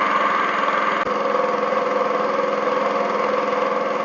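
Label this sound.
boat engine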